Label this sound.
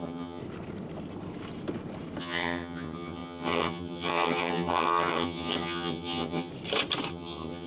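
food wrapper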